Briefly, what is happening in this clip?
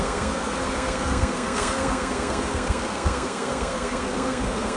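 A honeybee swarm buzzing in a steady, even hum.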